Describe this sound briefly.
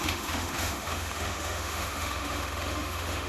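Diesel tractor engines running steadily at close range.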